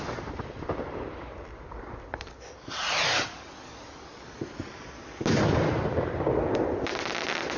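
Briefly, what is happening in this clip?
Blackboxx Goldjungs premium firework rockets.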